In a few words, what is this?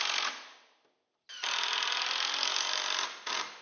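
cordless drill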